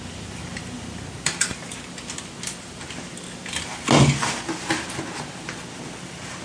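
Scattered small clicks and taps of a utility knife and a bolt being handled on a shower pan liner, with one louder knock about three and a half seconds in.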